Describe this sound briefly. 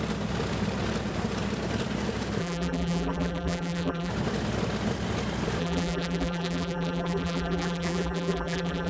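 Lockheed Super Constellation's Wright R-3350 radial piston engines and propellers running steadily on the ground: a loud, even drone.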